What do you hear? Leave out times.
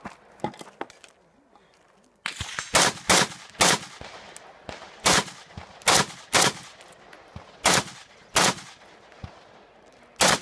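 AR-15-style semi-automatic rifle fired in fast strings of loud shots, mostly in quick pairs.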